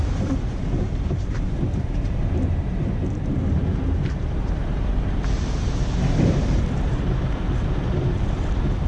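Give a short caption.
Scania R450 truck on the move, its straight-six diesel engine and the road giving a steady low rumble.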